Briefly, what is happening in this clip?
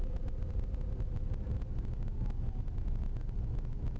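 Interior of a Gillig transit bus under way: a steady, loud low drone of engine and road rumble with light rattles.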